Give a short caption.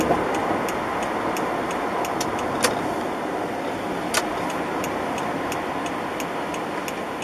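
Car cabin noise from driving, a steady road and engine rumble.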